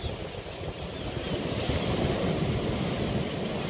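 Surf breaking and washing up the beach, swelling about two seconds in, with wind buffeting the microphone. A few faint gull calls come through above it.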